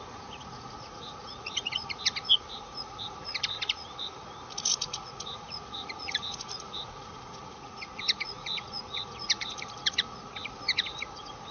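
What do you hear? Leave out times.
A flock of European goldfinches calling.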